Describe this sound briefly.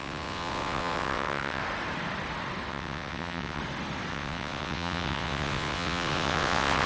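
A Boeing 747-8F freighter's four GEnx engines running at taxi power, a steady jet rumble.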